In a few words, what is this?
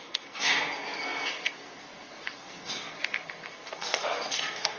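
squirrel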